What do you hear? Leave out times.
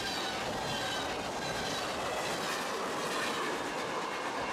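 Freight train rolling past a grade crossing, wheels clattering on the rails.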